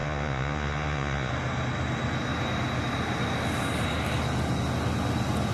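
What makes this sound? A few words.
train horn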